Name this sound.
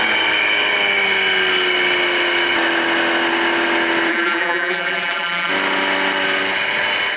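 rock saw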